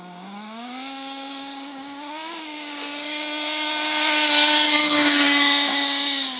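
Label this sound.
RC car motor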